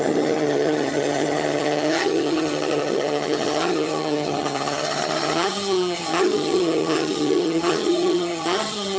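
Two-stroke Kawasaki Ninja 155 cc drag-race motorcycle engine idling and blipped at the start line, each throttle blip a sharp rise in pitch that falls away again. The blips come faster in the second half, about one every two-thirds of a second, keeping the engine clean and ready for the launch.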